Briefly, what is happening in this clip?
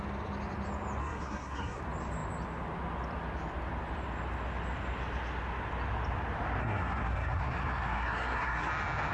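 Outdoor morning ambience: small birds chirping over a steady low rumble.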